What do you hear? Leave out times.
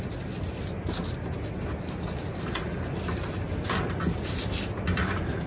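Thin plastic tablecloth strips rustling and crinkling as they are knotted and pushed along a wire star wreath frame.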